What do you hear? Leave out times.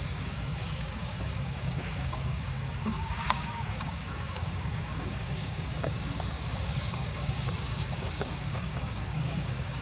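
Steady high-pitched chorus of insects shrilling without a break, over a low steady rumble.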